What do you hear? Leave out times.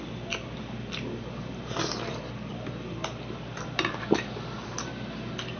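A person chewing pig-intestine kilawin: soft wet chewing with scattered short smacks and clicks of the mouth.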